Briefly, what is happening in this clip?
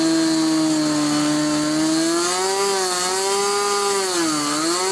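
SIG Kadet LT-40 model airplane's small two-stroke glow engine running at high revs during break-in. Its note holds steady, sags slightly.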